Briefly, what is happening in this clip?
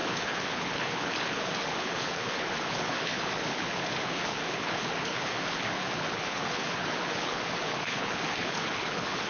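Steady rain falling, an even hiss with a few sharper single-drop ticks here and there.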